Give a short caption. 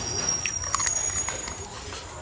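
Someone eating fried fish and rice by hand.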